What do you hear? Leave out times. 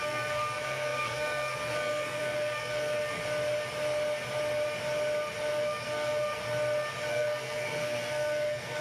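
Automated CNC router's spindle running with a steady high whine over a hiss as it carves a wooden door panel.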